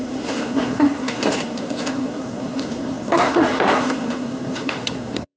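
Kitchen clatter of a plastic colander and food containers being handled and set down on a stone countertop: scattered light knocks, with several louder ones close together a little past halfway.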